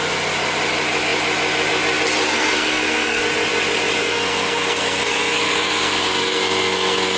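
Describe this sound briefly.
Electric woodworking power tools running: an orbital sander working a wooden door panel and a table saw cutting boards, a steady mix of motor hum and whine over a noisy hiss.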